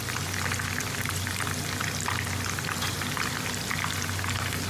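Chicken pieces frying in shallow hot oil in a pan: a steady sizzle with many small crackling pops.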